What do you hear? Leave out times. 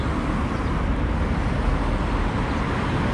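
Street traffic: a steady rumble of passing cars.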